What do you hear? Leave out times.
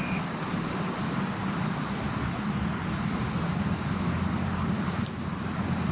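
Insect chorus of crickets and similar insects.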